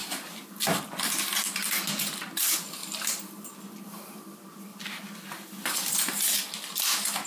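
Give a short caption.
A dog tearing at an onion with its teeth and nudging it across the floor: irregular small clicks and crackles of the papery onion skin.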